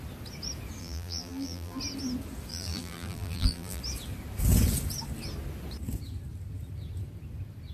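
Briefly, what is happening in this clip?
Red-whiskered bulbul nestlings begging with rapid, high-pitched chirps while a parent feeds them at the nest.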